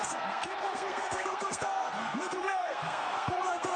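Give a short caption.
Football match broadcast sound: a commentator's voice over steady stadium crowd noise.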